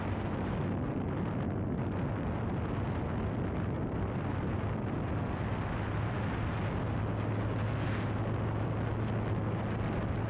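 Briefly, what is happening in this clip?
Motorcycle riding at cruising speed: a steady low engine hum under heavy wind rush on the microphone.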